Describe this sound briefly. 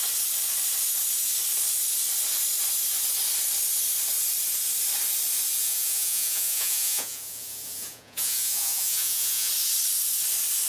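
Plasma cutter cutting steel plate: a loud, steady hiss of the arc and air jet.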